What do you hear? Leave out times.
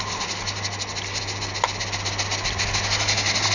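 Handling noise close to the microphone.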